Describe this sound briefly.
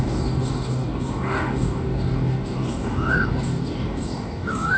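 Wild birds calling.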